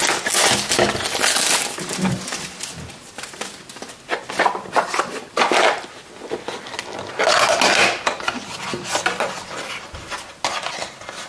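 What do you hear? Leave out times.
Rustling and scraping of a small cardboard card-deck box being opened and handled.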